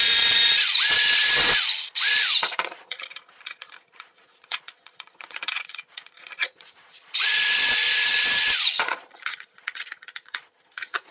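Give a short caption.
Small cordless angle grinder run against a painted metal panel in four bursts.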